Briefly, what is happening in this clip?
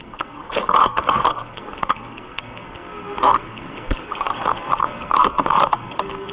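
Airsoft gunfire in a skirmish: sharp cracks, some single and some in quick runs of several, over a faint steady background.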